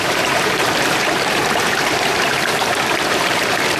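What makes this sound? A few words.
stream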